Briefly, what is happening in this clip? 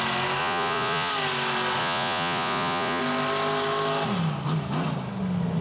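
Lifted mini pickup race truck's engine launching off the line.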